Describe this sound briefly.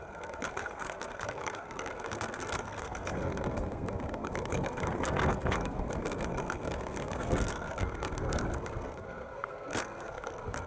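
Riding noise from a camera mounted on an EasyMotion Nitro Cross electric bike rolling over rough city pavement: a steady rumble of tyres and rushing air with frequent sharp rattles and knocks from the bumps coming through the mount.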